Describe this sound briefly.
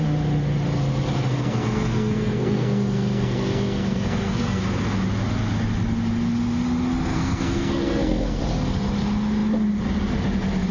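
A line of exotic sports and luxury cars, Lamborghinis and a Dodge Viper among them, driving past one after another, several engines heard at once with their notes rising and falling as the cars accelerate and ease off.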